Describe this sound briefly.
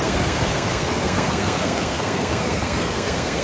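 Steady rush of water over the rocks of a river's rapids, an even hiss.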